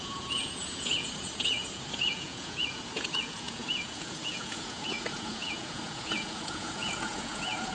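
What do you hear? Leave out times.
Cars and a van driving slowly along a muddy dirt road.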